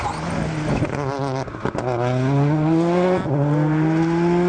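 Ford Focus WRC rally car's turbocharged four-cylinder engine accelerating hard past, its pitch rising through the gears with two upshifts, about two and three and a half seconds in. A sharp crack comes with the first shift.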